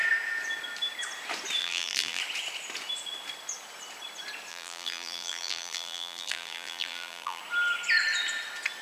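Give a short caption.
Morning chorus of birds, several calling and singing over one another.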